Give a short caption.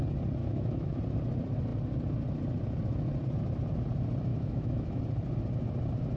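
The four Wright R-3350 radial engines of a B-29 Superfortress idling together in a steady, loud, deep drone.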